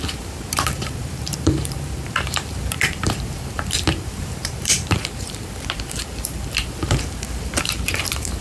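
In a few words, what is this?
slime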